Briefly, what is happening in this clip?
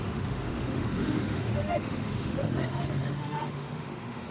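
Road traffic passing close by.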